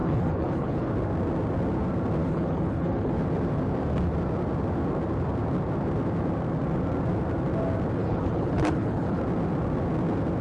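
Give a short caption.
Steady road and engine noise of a police cruiser driving at highway speed during a pursuit.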